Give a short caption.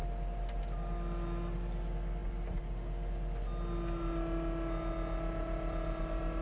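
Cat 289D compact track loader's four-cylinder turbo diesel running steadily at high throttle, heard from inside the cab as the machine drags a cherry log on a chain. A steady whine from the tracks' hydraulic drive comes and goes in several long stretches as it pulls.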